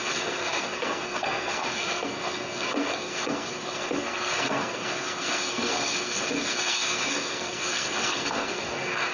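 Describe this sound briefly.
Cloth rag rubbing and wiping over a lawnmower deck, a faint rustle broken by scattered small clicks and taps of handling.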